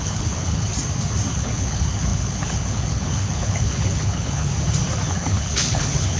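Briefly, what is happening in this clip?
Steady high-pitched drone of insects, with a low steady rumble underneath and a few faint clicks.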